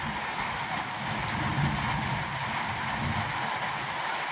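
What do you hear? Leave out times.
Steady rain falling.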